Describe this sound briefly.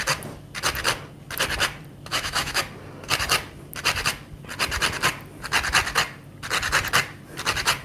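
A lemon being zested on a handheld grater.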